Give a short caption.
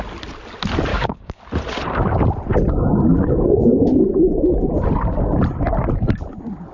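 River water splashing and gurgling as an alligator rams a kayak and the paddler is tipped into the water, starting suddenly.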